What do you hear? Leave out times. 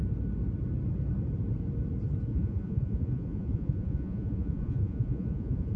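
Steady cabin roar of a Boeing 737-800 on approach, heard from a window seat beside the wing: the CFM56-7B turbofan engines and the airflow, a deep even rumble with a steady hum running through it.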